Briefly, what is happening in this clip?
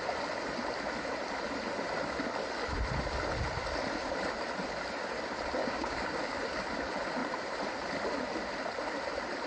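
Steady rush of flowing river water from the Wuhle, carrying a lot of water.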